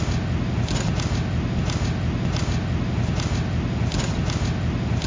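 Steel-tined mulch fork scraping and dragging through shredded-bark mulch, pulling it back off a bed edge in a series of faint, scratchy strokes.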